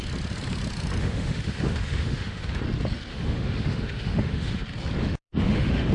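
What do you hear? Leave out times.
Wind buffeting the microphone: a loud, unpitched rumble that swells and eases unevenly.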